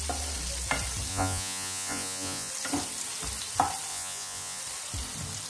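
Cubed eggplant frying in mustard oil, sizzling steadily, while a wooden spatula stirs it, scraping and knocking against the pan every second or so.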